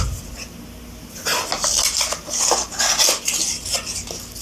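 A small cardboard box set down on a table with a knock, followed by scattered light clicks and rustles of cardboard packaging being handled.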